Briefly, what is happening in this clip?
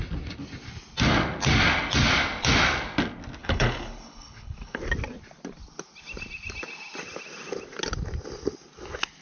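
Scattered knocks, clunks and clicks from sheet-metal ridge cap and roofing being handled and fitted.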